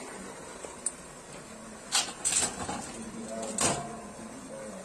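Stainless-steel cooking vessels and a steel steamer plate knocking together: a few sharp metal knocks about two seconds in, then the loudest near four seconds, ringing briefly.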